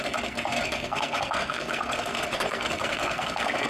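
Wire whisk beating eggs in a glass mixing bowl: steady sloshing of the liquid egg, with many light ticks of the metal tines against the glass.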